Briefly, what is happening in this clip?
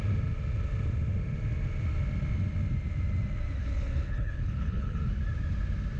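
Motorcycle riding at road speed, heard from a camera on the bike.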